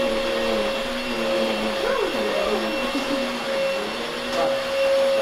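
Deerma VC25 cordless stick vacuum cleaner running steadily: a constant motor whine over the rush of suction air.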